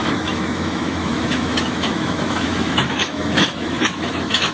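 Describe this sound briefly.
Hitachi ZX hydraulic crawler excavator running steadily with a constant hum and whine. Scattered knocks and scrapes come as the bucket works over the rock of a slope face.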